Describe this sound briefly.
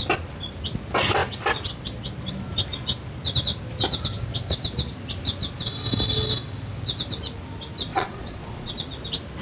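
Young chicks cheeping faintly in quick, high, repeated peeps, mixed with sharp ticks of beaks pecking grain off a concrete floor.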